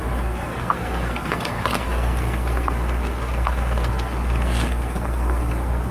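Espresso trickling from a La Pavoni lever machine's portafilter into a ceramic cup during the shot, with a few faint drip plinks over a steady low hum.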